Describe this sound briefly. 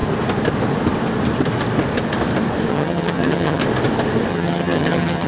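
A 15-inch-gauge park railway train running along its track, the steady rumble of the locomotive and coaches with the wheels rattling on the rails.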